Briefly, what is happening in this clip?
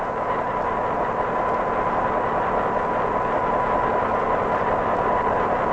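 ČSD M263.0 diesel railcar running slowly alongside a platform.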